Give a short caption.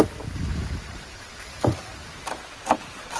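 Kitchen knife chopping fresh green onions and herbs on a wooden cutting board.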